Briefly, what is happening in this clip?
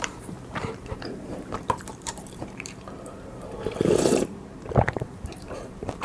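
Close-miked eating sounds of pollock roe soup: chewing, biting and wet mouth clicks, with small clicks of a wooden spoon in the pot.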